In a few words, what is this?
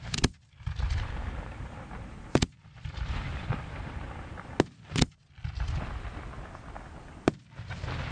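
fireworks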